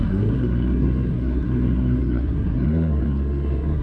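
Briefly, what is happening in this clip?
Kawasaki Ninja ZX-10R's inline-four engine accelerating through the gears.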